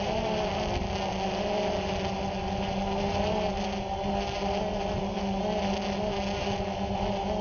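DJI Phantom FC40 quadcopter's four motors and DJI 9450 propellers humming steadily, picked up by the GoPro mounted on the drone, with several tones that shift slightly in pitch as the motors adjust speed. Wind rumbles on the microphone underneath.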